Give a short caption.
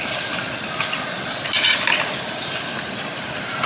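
Forks clicking lightly against bowls and a plastic plate as people eat, a few isolated clicks over a quiet background.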